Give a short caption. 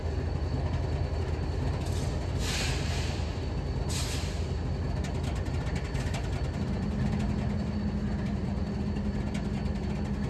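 Diesel locomotive engine idling with a steady low hum, heard from above the hood.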